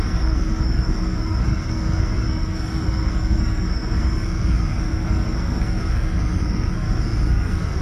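Steady low mechanical drone with a constant hum and a faint high hiss, the background noise of an indoor farrowing pen. It runs unchanged, with no grunts or other sounds from the sleeping piglets standing out.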